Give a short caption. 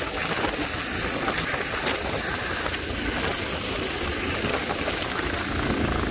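Medical helicopter descending to land and settling onto the pavement. Its rotor blades and turbine engine run steadily and loudly throughout.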